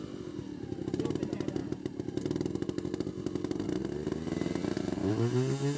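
Trial motorcycle engine running at low revs with light throttle blips, then revved hard about four and a half seconds in, rising and held high for over a second as the bike climbs a rock step.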